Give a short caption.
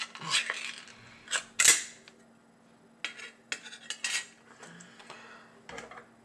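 Small metal dog food can being opened by its pull-tab lid: a run of metallic scrapes and clicks as the lid is peeled back.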